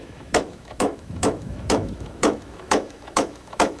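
Claw hammer driving nails through a metal strip into the wooden runner of a hand-built sled. Nine steady blows, about two a second, each with a short ring.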